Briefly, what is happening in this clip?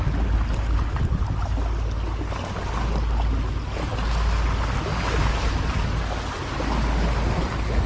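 Water washing along a sailboat's bow as it motors through a calm sea, with wind rumbling on the microphone.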